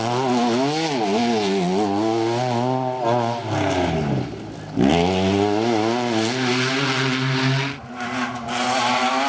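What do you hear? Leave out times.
Cross-country rally 4x4 engines driven hard on dirt tracks, revving up and down through gear changes.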